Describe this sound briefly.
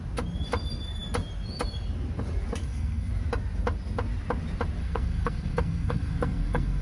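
Cleaver chopping roast meat on a wooden chopping block.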